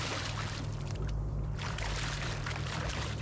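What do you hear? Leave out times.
Water splashing and sloshing at the boat as a hooked channel catfish is fought in, over a steady low hum.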